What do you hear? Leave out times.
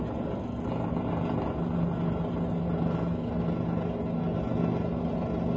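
Central Machinery 5-speed bench drill press running with a steady motor hum as a 1/8-inch bit is fed through a silverware ring into the wooden mandrel beneath.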